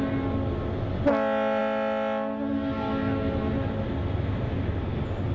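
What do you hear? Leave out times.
Towboat's horn sounding three blasts.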